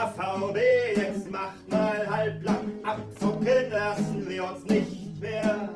koeln, cafe storch - poor poetry
13.01.2009 0:20 i went here late at night starving, and it wasn't exactly exciting to listen to this performance. but this place serves foot until it closes, and it's way cool since it hasn't changed style in 100 years...